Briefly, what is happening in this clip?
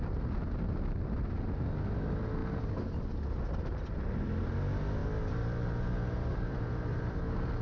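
Polaris RZR side-by-side's engine running hard at race pace, heard from on board, its pitch climbing and dropping again and again as it accelerates and backs off, over a constant rush of noise.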